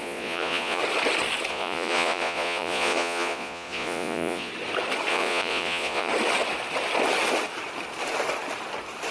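Ocean surf: a wash of waves rising and falling in swells every few seconds.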